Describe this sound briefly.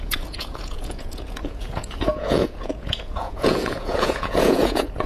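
Close-miked eating of noodles in a red broth.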